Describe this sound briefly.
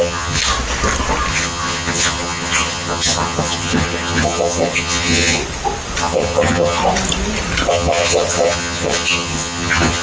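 A person eating rice and fish with his fingers: chewing and wet mouth smacks, with many irregular sharp clicks as the fingers pick over fish bones and gather rice on a metal plate.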